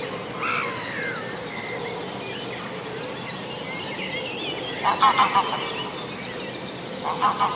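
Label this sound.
birds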